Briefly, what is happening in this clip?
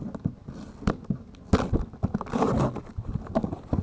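A package being handled: irregular sharp crackles, snaps and knocks with bouts of rustling from its wrapping.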